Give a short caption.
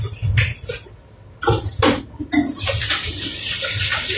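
Dishes knocking a few times in a kitchen sink.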